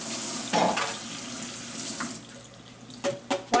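Kitchen tap water runs over a slit leek and splashes into a stainless-steel sink as the leek is rinsed clean of dirt. The water stops a little past halfway through. Near the end come a few sharp knocks of a knife against a wooden cutting board.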